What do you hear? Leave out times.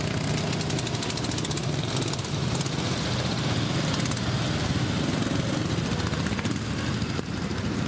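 Several racing lawn mowers with stock single-cylinder flathead engines running together at racing speed, their engine noise steady and overlapping.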